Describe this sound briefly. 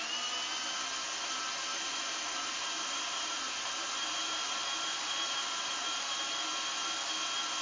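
Starter motor cranking a rebuilt Mazda 3.0L V6.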